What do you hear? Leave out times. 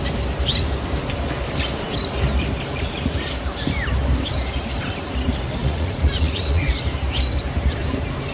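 Small birds chirping, with short high calls scattered throughout, over a steady low rumble.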